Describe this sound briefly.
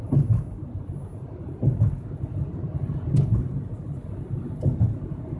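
Road and tyre noise inside a car's cabin at highway speed.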